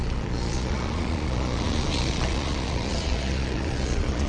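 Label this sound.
van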